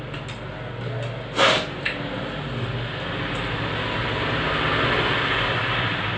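Steady mechanical hum and hiss, with a short sharp clatter a little under one and a half seconds in.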